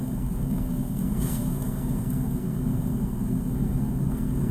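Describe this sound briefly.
A steady low hum and rumble.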